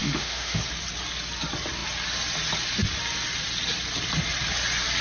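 Steady sizzle of chicken frying in hot oil, with a few faint knocks and a short thump about three seconds in.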